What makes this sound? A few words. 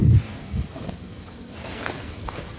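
rustling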